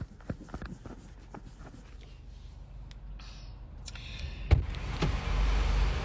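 Inside a car: faint clicks, then a knock a little past halfway as the car door is opened, and a steady hiss of outside traffic noise rising after it.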